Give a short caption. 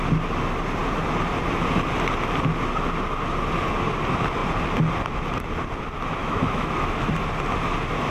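Hurricane-force wind of Hurricane Matthew blowing through palm trees and buffeting the microphone, a steady rush with small gusts.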